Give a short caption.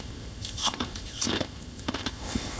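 Close-up crunching of blocks of packed crushed ice.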